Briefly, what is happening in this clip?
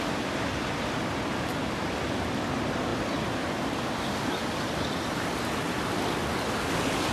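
Steady wash of small waves over rocks and pebbles along a rocky ocean shoreline.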